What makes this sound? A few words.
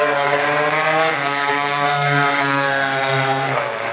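motorcycle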